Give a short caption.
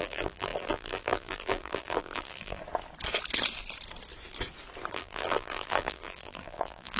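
Close-miked eating sounds: a person chewing saucy instant noodles, with a steady run of wet clicks and crunches.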